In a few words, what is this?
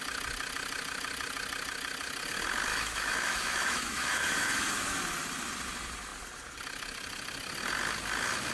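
diesel engine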